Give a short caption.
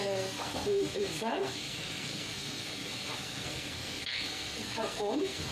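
Chopped onion, peppers and grated carrot sizzling steadily in oil in a nonstick frying pan, stirred with a wooden spoon.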